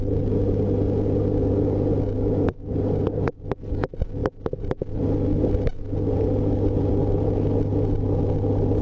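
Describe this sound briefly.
Steady mains hum of an aquarium pump running.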